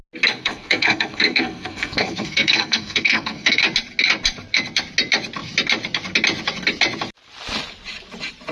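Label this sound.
ratchet wrench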